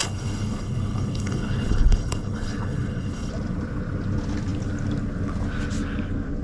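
Steady low rumble of the boat's engine idling, with some wind on the microphone. A sharp click comes near the start and a low knock about one and a half seconds in.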